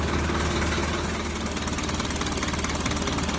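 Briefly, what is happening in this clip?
Toyota 3B four-cylinder diesel engine idling with a steady, even clatter, freshly started on new glow plugs after a hard-starting problem.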